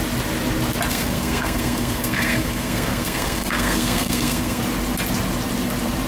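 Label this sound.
frying food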